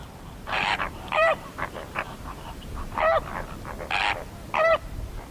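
Greater flamingos honking: a run of goose-like calls, about five loud ones with fainter ones in between, each call wavering in pitch.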